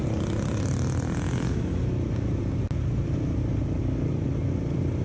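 ATV engine running steadily while riding along a road, with a brief dropout about two and a half seconds in.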